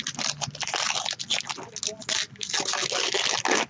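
Foil wrapper of a trading-card pack being torn open and crinkled by hand: a run of crackling rustles with a sharp snap just past the halfway point, and a dense stretch of crinkling near the end.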